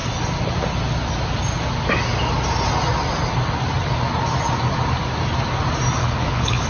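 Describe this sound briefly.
Outdoor background: a steady low rumble with faint, short, high bird chirps scattered through it, several of them.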